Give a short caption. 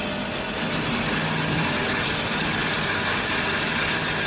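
Automatic metal band saw cutting a round steel bar with coolant flowing.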